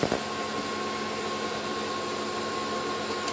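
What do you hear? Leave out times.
Room tone.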